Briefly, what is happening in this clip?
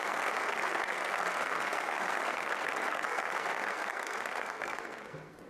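Audience applause in a large hall.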